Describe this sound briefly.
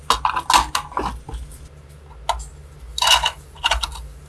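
Metal rifle parts and tools being handled and set down on a work mat.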